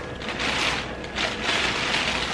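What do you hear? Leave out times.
Thin clear plastic bag crinkling and rustling in irregular bursts as it is pulled down off a tote bag.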